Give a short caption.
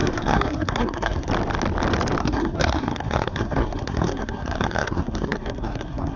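A mountain bike ridden along a dirt singletrack trail: wind buffeting the microphone and the rush of the tyres on dirt, with frequent rattles and knocks from the bike over rough ground.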